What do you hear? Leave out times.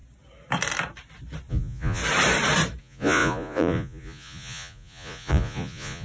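Plastic LEGO pieces being handled, clicked together and set down on a wooden table, giving a few sharp clicks and knocks with light rustling between them.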